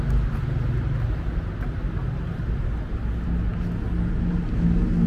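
Steady road traffic noise: a low rumble of passing vehicles, with an engine drone growing louder near the end.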